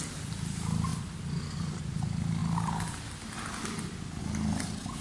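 Calico cat purring steadily, the low purr swelling and easing about every second or two.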